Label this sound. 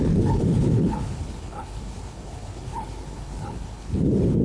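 hound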